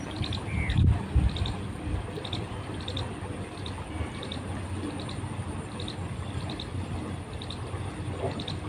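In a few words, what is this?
chirping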